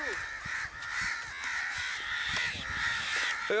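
Open-field background with a steady high hiss. Near the end a man's loud, repeated shouting of "come on" begins, urging the hawk on.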